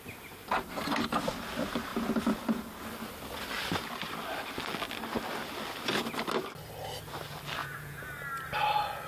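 Footsteps and clothing rustle as a man climbs out through a low doorway, with sharp knocks, two close together about six seconds in, as he sets a small portable power station and a mug down on the dirt. A steady low hum starts just after the knocks.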